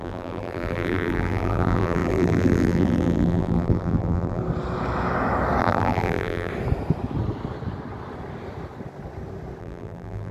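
Jet airliner engines on the runway, a steady rumble that swells for a few seconds and then fades away as the aircraft rolls past.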